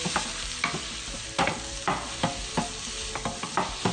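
Sliced button mushrooms and butter sizzling in a hot stainless steel saucepan while a wooden spatula stirs them, knocking against the pan about ten times at an uneven pace.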